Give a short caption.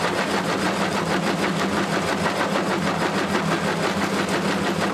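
MB-L160 crusher bucket on a Bobcat compact track loader crushing rubble.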